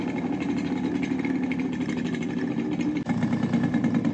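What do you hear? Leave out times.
Two Yamaha two-stroke single-cylinder motorcycles, an RX100 and an RX135, running while being ridden, with a rapid stream of exhaust pulses.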